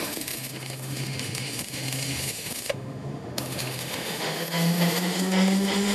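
Electric arc welding on a steel truck axle beam: the continuous frying crackle of the welding arc as the electrode burns along the seam. The crackle breaks off for about half a second past the middle, and a steady low hum joins for the last second or two.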